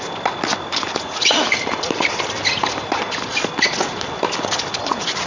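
Tennis rally on a hard court: sharp pops of the ball off rackets and taps of it bouncing, mixed with players' shoes scuffing and stepping on the court surface.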